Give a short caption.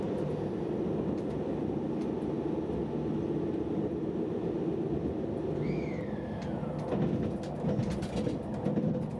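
Inside the cabin of a JR Hokkaido 789-series electric express train running at speed: a steady rumble of wheels on rail with a constant hum.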